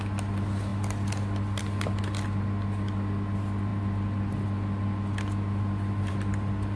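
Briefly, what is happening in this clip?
Steady low machine hum.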